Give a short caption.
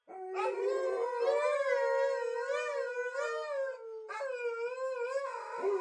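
Alaskan malamutes howling together: long, wavering howls from several dogs overlapping, the dogs in the room joining malamutes howling on a television.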